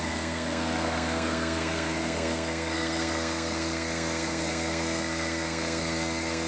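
Walk-behind lawn mower's small single-cylinder engine running at a steady speed with its spark plug disconnected: it keeps firing without spark, which the owner suspects is glowing carbon deposits igniting the fuel mix.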